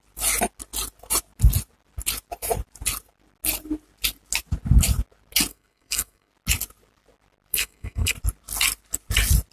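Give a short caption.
Close-miked eating sounds of a person eating rice and hilsa fish curry by hand: chewing and wet mouth smacks in many short, irregular clicks.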